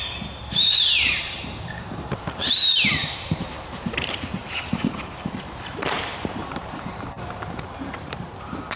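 Horse cantering loose on arena sand, its hoofbeats soft, irregular thuds. Over them come two loud, high, whistle-like calls that fall in pitch, about a half and two and a half seconds in, then sharp cracks about five and a half and eight and a half seconds in, the second one loud.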